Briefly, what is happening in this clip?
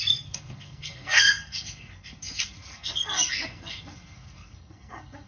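Pomeranian puppies squeaking: about six short, high-pitched yelps, some rising in pitch.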